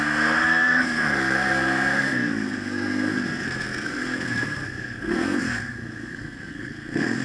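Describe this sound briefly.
Pit bike's small engine revving hard while riding, its pitch climbing and dropping again and again with throttle and gear changes.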